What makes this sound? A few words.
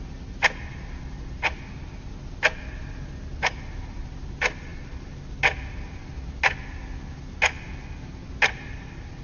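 clock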